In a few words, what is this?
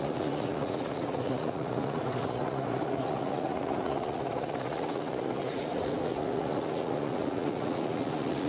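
steam locomotive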